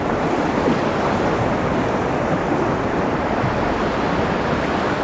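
Fast river current rushing through a rocky riffle, a steady loud rush of water.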